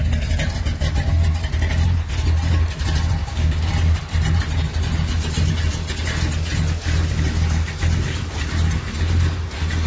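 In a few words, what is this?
car engine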